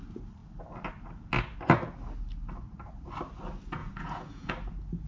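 Scattered light clicks and taps of a soldering iron and a metal connector plug being handled on a workbench, with two sharper knocks about one and a half and two seconds in.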